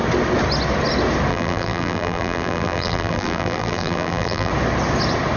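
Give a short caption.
Nova Bus LFS articulated city bus running steadily at low speed and at idle at the curb, with a low rumble.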